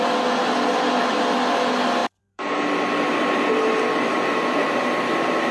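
Steady whirring machine noise, like a running motor, with faint held tones shifting pitch beneath it; it drops out for a moment about two seconds in and then carries on unchanged.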